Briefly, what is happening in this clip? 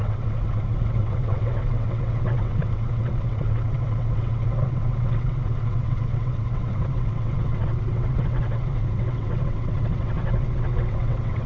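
The four-cylinder engine of a 1931 Ford Model A speedster running steadily as the car drives slowly.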